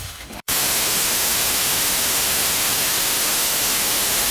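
Loud, steady TV static hiss (analog 'snow' noise) that cuts in abruptly about half a second in, replacing the outdoor sound.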